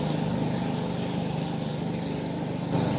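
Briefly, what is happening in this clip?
Steady low mechanical hum, like an engine running at idle, with an even hiss over it.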